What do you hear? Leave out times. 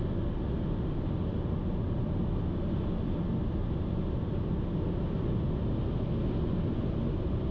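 Steady road noise of a car driving at motorway speed: an even rumble of tyres and wind, strongest in the low end, with no separate events.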